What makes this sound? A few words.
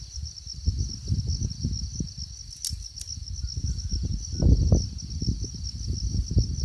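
insects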